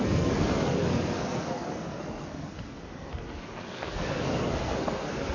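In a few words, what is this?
ocean waves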